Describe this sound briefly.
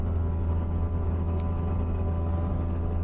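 Speedboat engine running at speed, heard from on board with wind and water noise.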